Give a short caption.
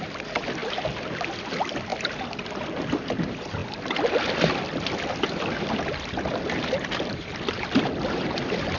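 Sounds of a small fishing boat on the water.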